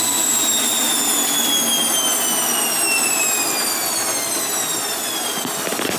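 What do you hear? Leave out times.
Bosch WFF2000 washing machine filling with water for its first rinse.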